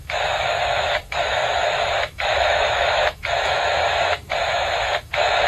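Static hiss from a Midland 40-channel handheld CB radio's speaker as it is stepped up channel by channel, the hiss cutting out briefly about once a second at each channel change. No station is heard on these channels.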